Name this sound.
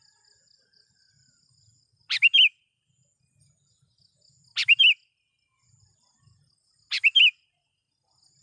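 bulbul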